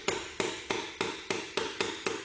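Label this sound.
hammer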